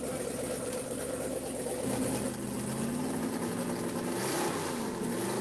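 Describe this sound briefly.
Marine Chevrolet big-block 454 V8, bored .060 over to 468 cubic inches, idling steadily.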